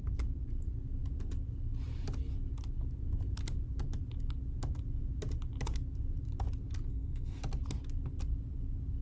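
Typing on a computer keyboard: irregular, quick keystroke clicks with short pauses between them, over a steady low hum.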